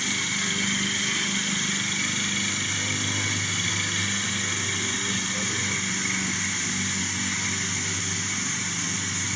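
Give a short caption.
A steady mechanical drone, like a motor running.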